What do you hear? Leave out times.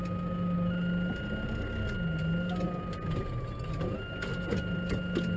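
Snow-ploughing tractor's engine running, heard from inside the cab, its speed dipping and rising a few times as it manoeuvres.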